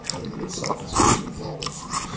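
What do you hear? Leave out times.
A person slurping spaghetti and chewing, with a few short wet slurps.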